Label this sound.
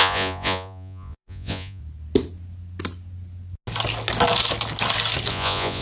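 kibble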